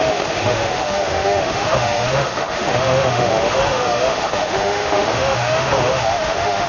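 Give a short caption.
Petrol chainsaw running continuously.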